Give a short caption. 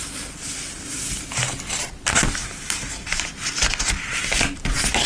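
Paper pages of a thick, collage-filled journal being turned and handled, rustling and crinkling, with a few sharper snaps of paper.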